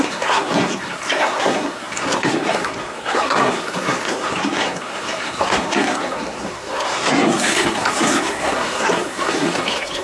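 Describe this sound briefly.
Small waves lapping and sloshing against the side of a boat's hull in irregular splashes.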